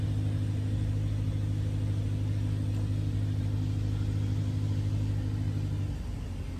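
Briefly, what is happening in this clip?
Mooney M20E's four-cylinder Lycoming engine and propeller droning steadily.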